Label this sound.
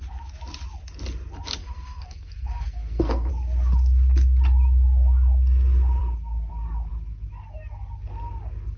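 bird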